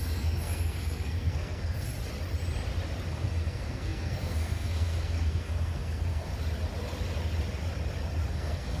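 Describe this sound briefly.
Double-stack intermodal container train rolling past: a steady low rumble of the cars on the rails.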